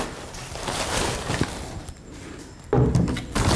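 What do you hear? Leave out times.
White plastic wrapping rustling and crinkling as it is pulled off a camcorder. It turns quiet briefly.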